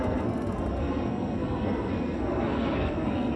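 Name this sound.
jet aircraft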